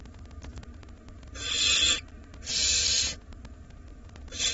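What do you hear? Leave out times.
Barn owl nestlings giving their hissing, snore-like begging calls.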